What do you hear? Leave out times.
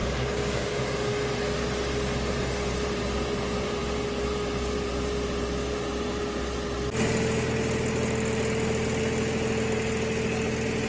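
Diesel engines of heavy road-building machines, a single-drum roller compactor and a road grader, running steadily at a constant pitch.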